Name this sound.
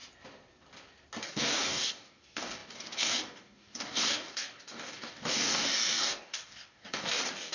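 cordless drill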